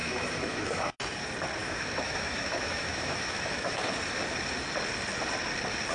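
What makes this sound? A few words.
background noise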